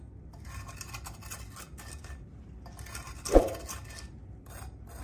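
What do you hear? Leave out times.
Metal fork and spoon scraping and tapping in a glass baking dish, crackling through the crisp baked parmesan crust: a quick run of sharp clicks and crunchy scrapes.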